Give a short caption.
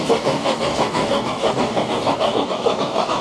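Beyer-Garratt steam locomotive 6029 departing: steam hissing loudly from its cylinder drain cocks.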